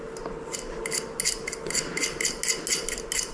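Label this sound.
screw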